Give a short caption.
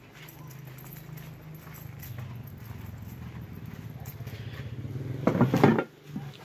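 A steady low hum that grows slowly louder.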